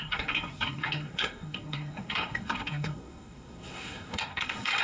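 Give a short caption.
Irregular metallic clicks and clinks as bolts are started by hand into a suspension knuckle to fit a roll centre adjuster.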